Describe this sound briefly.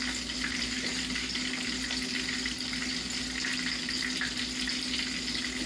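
Coconut-crusted fish fillets sizzling steadily as they shallow-fry in hot oil in a skillet. A few short sharp knocks cut through.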